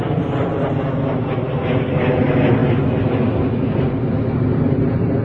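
A loud, steady engine drone that holds unbroken throughout, made of a hum of many evenly spaced tones.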